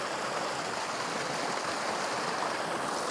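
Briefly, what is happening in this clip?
Meltwater from thawing ice running steadily over rocks in a shallow, snow-banked mountain stream.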